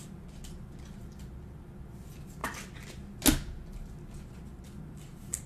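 Trading cards handled on a tabletop: a few soft clicks and taps, the loudest about three seconds in, over a low steady hum.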